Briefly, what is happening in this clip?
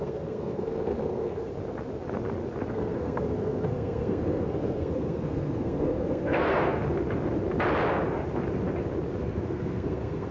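Gunshots on an old film soundtrack.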